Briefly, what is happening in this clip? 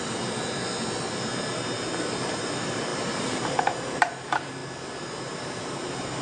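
Steady whirring hum of commercial kitchen machinery.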